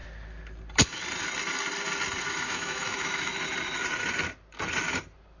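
Electric blade coffee grinder grinding whole coffee beans: a click about half a second in, then the motor runs steadily for about three and a half seconds, stops, and runs again in one short pulse.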